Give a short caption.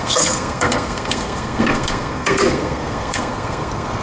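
Light handling clicks and knocks, scattered and irregular, from a high-pressure hose end and its metal fitting being worked into a metal hose reel's swivel fitting.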